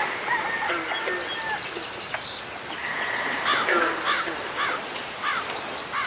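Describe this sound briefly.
Bird calls over a noisy outdoor ambience.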